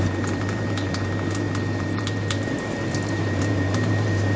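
Water draining from an ice machine's sump into a bucket, a wet patter over a steady low hum.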